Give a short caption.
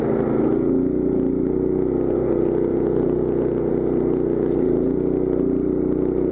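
Coleman CT200U mini bike's single-cylinder engine running steadily under throttle while riding.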